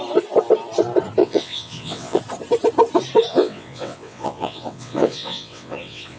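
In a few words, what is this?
rooster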